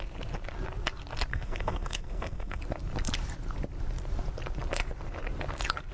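Close-miked eating sounds: wet mouth clicks and chewing on a mouthful of chocolate mousse, mixed with a metal utensil scraping and tapping in a plastic cup. There are many short sharp clicks throughout, over a steady low rumble.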